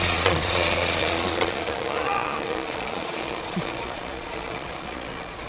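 Razor Ground Force electric go-kart, upgraded to a 48-volt 1000-watt MY1020 motor with #25 chain drive, driving off across a concrete floor: motor and chain running with tyre noise, fading as the kart pulls away.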